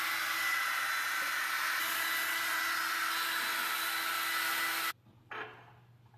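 Handheld wall-mounted hair dryer blowing steadily with a thin whine, stopping abruptly about five seconds in. A faint low hum remains after it.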